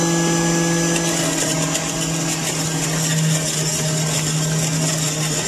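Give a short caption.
Electric centrifugal juicer running.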